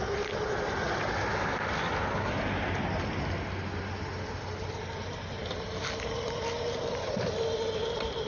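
Child's go-kart motor running with a steady whine that wavers slightly as it drives. A single knock comes about seven seconds in.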